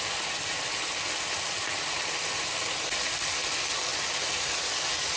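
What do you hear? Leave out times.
Diced chicken sizzling in a nonstick frying pan, the sizzle slowly growing louder.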